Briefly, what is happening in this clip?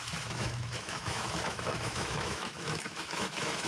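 Plastic bag and mailer envelope rustling and crinkling as a bagged item is slid into a padded flat rate envelope and the envelope is pressed flat.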